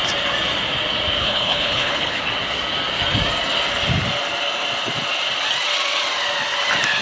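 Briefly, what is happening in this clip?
Playmobil 5258 battery-powered RC freight locomotive running along plastic track: the steady whine of its small electric motor and gears.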